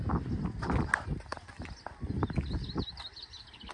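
Wind buffeting the microphone in uneven gusts, with scattered knocks, dying down about three seconds in. Small birds chirp faintly near the end.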